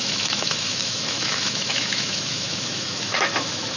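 Beef sizzling as it fries in a pan, a steady hiss. A few light clicks, with a sharper cluster about three and a half seconds in.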